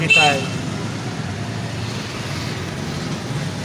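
Steady low rumble of street background noise, like distant traffic, with a word of speech at the very start.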